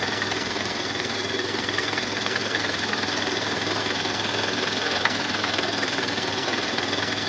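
An engine idling steadily: a constant hum with several steady tones and no change in pitch or level.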